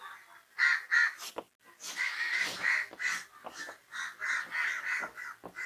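Chalk strokes scraping on a blackboard as straight lines are ruled across a circle and letters are written. There is a run of short, faint, scratchy strokes about three a second, with a few sharp taps.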